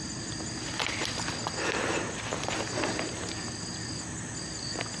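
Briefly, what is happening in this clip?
A steady, high-pitched chirring of insects in the grass.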